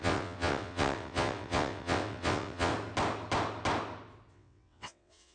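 Hammer driving a wooden dowel into a breadboard-end pin hole: about a dozen evenly spaced blows, about three a second, then one lone knock near the end. The dowel goes in smoothly, without much resistance, a sign that it is seating well.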